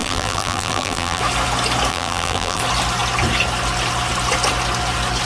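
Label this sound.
aquarium filter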